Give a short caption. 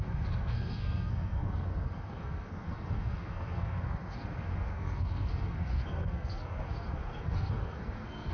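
Wind buffeting the microphone: a steady low rumble with a hiss above it.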